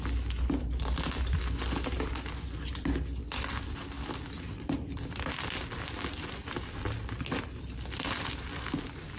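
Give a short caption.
Blocks of reformed gym chalk crushed and crumbled by hand: a continuous run of irregular crunches and powdery crumbling, with several sharp, louder cracks as pieces break.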